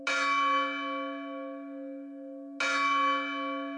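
A deep bell struck twice, about two and a half seconds apart, each strike ringing on in a long, slowly fading hum.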